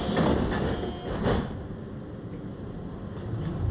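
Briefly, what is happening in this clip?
Steady, loud rumble and rattle inside a moving vehicle, heard in three stretches split by two brief cuts to silence.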